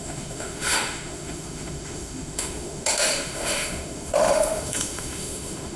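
A plastic rice paddle clinking and knocking against the metal inner pot of a rice cooker as cooked rice is scooped out, several sharp knocks with the loudest about four and a half seconds in.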